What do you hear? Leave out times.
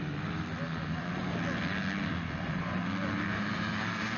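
Several motocross dirt bike engines racing together, revving up and down as riders accelerate and shift through the corners, loud and continuous.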